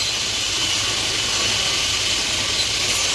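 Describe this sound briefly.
Electric bench grinder motor running steadily: a low hum under a constant high hiss, with a few faint ticks.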